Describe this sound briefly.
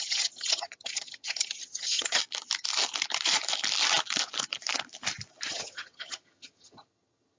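Trading-card pack wrappers being torn open.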